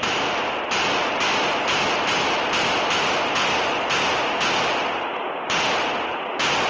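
A string of about fifteen handgun shots, fired about two a second, with a short break before the last three. Each shot echoes off the walls of the indoor range.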